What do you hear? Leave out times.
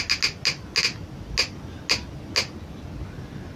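Hot glue gun trigger clicking as glue is fed: a quick run of about six clicks.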